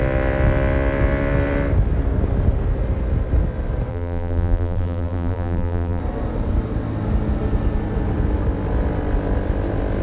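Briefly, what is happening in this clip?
KTM motorcycle fitted with a long exhaust and dB-killer, heard from on board: the engine note rises under acceleration.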